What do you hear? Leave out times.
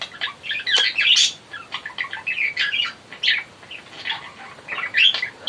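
Budgerigars chattering in their cage: fast, busy chirps and warbles.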